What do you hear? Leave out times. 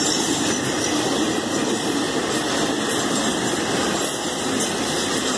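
A freight train passes at close range.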